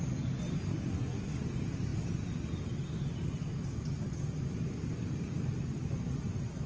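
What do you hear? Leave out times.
Steady low outdoor rumble at an even level, with no monkey calls heard.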